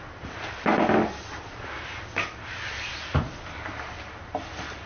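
White flat-pack desk panels being handled and laid on carpet: a knock with a short scrape about a second in, then a few lighter knocks of board on board.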